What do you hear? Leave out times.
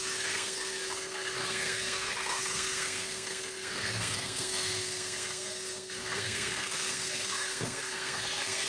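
Alltec Evolution portable hot water extraction carpet cleaner running: a steady vacuum-motor whine under rushing suction hiss that swells and fades with each stroke of the wand across the wool carpet.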